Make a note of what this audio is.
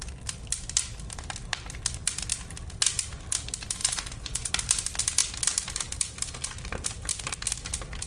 wood burning in a fire in Goiânia, Brazil